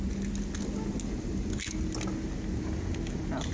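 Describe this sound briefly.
Scattered short, sharp clicks and taps over a low steady background: a metal spoon tapping and cracking an egg's shell, amid the crackle of a small wood fire.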